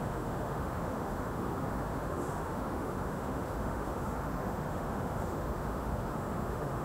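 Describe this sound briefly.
Steady low outdoor background rumble and hiss.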